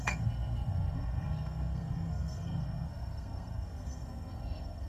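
Steady low outdoor rumble with a few faint bird chirps, and one sharp click about a third of a second in as the brake caliper is handled.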